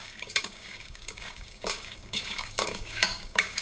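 Raw mutton pieces being mixed by hand with turmeric and ginger-garlic paste in a steel bowl: an irregular run of short clicks and knocks as the meat and fingers work against the bowl.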